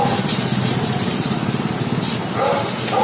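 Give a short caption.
Water from a garden hose spraying steadily over an elephant's hide.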